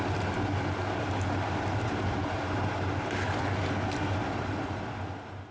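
Steady rumbling of a large pot of rice and chicken stock boiling hard on a high gas flame, with a couple of light clicks from a steel spoon stirring against the pot. The sound fades near the end.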